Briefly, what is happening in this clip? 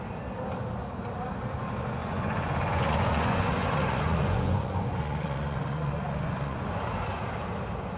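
City street traffic heard from inside a vehicle: a steady low engine rumble that swells and eases as traffic moves.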